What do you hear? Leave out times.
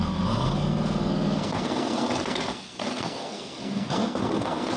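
Turbocharged 5.3 L LS V8 in a Corvette running while being pulled up onto the dyno, its revs dropping and rising again several times.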